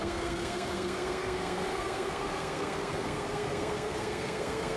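Moscow Metro train running through an underground station, loud, with an electric motor whine that rises steadily in pitch over a rumbling wheel noise.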